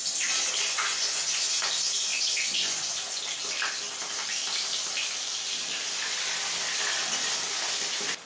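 Raw potato chunks sizzling as they fry in hot oil in a kadai, with a few sharp clinks of a metal spatula and pieces going into the pan. The sizzle drops away abruptly near the end.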